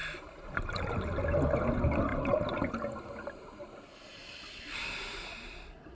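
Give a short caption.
A scuba diver breathing through a regulator underwater: short hissing inhalations alternate with longer gurgling bursts of exhaled bubbles, several breaths in turn.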